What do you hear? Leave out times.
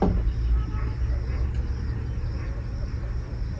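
A few sharp knocks.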